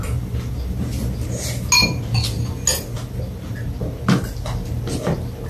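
Metal spoon and chopsticks clinking lightly against stainless steel bowls as food is picked up: several light clinks, the clearest about one and a half seconds in with a short ring.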